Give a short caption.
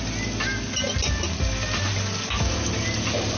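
Vegetables sizzling in hot oil in a wok.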